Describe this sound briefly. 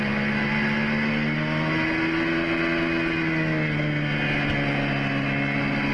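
Suzuki SV650S's V-twin engine heard from a camera mounted on the bike, its pitch rising and falling as the rider accelerates and shifts.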